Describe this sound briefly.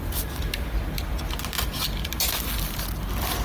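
Shipping parcel being torn open by hand.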